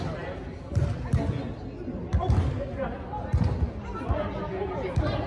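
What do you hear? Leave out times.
Volleyball being struck by players' hands and forearms during a beach volleyball rally.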